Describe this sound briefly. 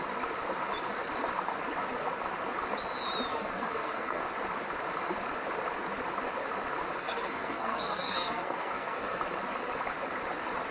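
Mountain stream running steadily.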